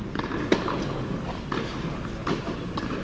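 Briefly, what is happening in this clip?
Tennis balls knocking on an indoor hard court and off rackets: scattered sharp knocks.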